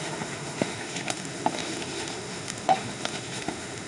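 About seven sharp clicks and knocks at irregular intervals over a low steady hiss; the loudest comes about three seconds in.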